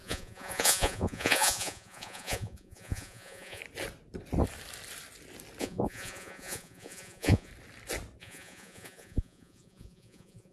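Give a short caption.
Glossy slime mixed with foam beads being squeezed, stretched and kneaded by hand: sticky squelches with irregular pops and crackles, in uneven bursts with short lulls.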